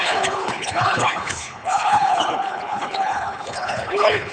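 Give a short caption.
Volleyball rally in a large, nearly empty hall: the ball being struck, shoes squeaking on the court floor and players shouting calls.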